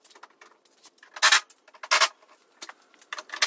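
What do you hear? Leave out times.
A series of short scuffing, rustling noises, about seven, irregularly spaced, with no engine, motor or tool running.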